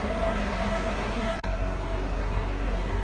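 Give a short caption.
Truck-mounted concrete boom pump's diesel engine running steadily at constant speed, powering the pump.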